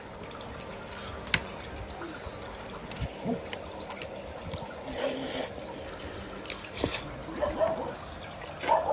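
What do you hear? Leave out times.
A person eating: wet chewing and mouth sounds, broken by sharp clicks.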